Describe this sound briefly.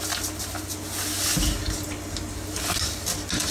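Hands handling raw yellowtail jaw pieces in a metal bowl while salting them.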